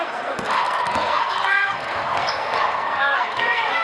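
Basketball being dribbled and bouncing on a hardwood court, with sneakers squeaking in short high squeals as players cut and stop. Voices of players and spectators are heard throughout.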